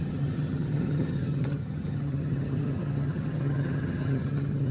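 Harley-Davidson Tri-Glide trike's 114 V-twin engine running steadily as the trike moves off from the roadside and gets under way.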